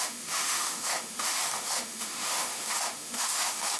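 Denman brush strokes through gel-coated hair: faint, quick scratchy brushing repeated about two to three times a second, with one sharper click about three seconds in.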